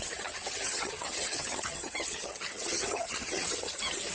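Footsteps rustling through grass and leaf litter, with many small crackles, over a steady high insect hiss; a few faint animal calls sound in the distance.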